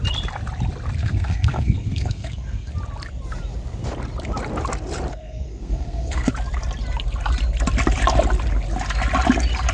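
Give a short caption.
Catfish thrashing in shallow muddy water, making irregular splashes and slaps, with water trickling.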